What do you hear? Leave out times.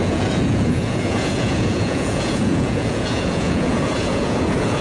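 Intermodal freight train of double-stack container cars rolling past a grade crossing: a steady loud rumble and clatter of steel wheels on the rails, with faint high wheel squeal now and then.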